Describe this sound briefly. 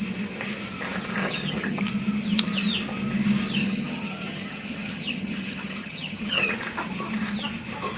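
Birds chirping, short falling chirps scattered throughout.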